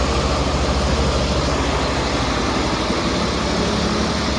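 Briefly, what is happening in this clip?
Caterpillar C7 inline-six diesel engine running steadily at idle on a test stand.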